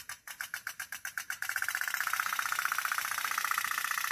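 Candle-heated pop-pop boat's little steam engine putt-putting: a rapid, even train of pops that about one and a half seconds in speeds up into a faster, buzzier rhythm.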